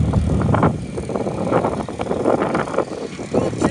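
Can-Am side-by-side off-road vehicle engines running, a low rumble that is loudest in the first second and then carries on steadily.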